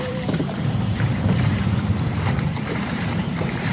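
Steady low rumble and wash of water and wind aboard a fishing boat, with a few faint knocks.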